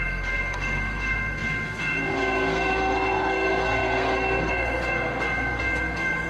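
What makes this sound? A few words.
train horn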